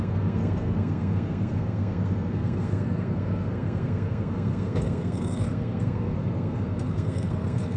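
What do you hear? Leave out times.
A steady low hum in the background, with a few faint clinks of a glass bowl as potato balls are dipped in beaten egg and rolled in breadcrumbs.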